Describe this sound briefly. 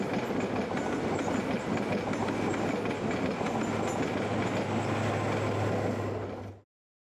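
High Speed Train (InterCity 125) approaching.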